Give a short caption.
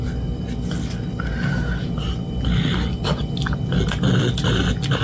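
Close-up chewing of a person eating fufu and meat in soup by hand: wet mouth sounds with many short clicks, over a steady low hum.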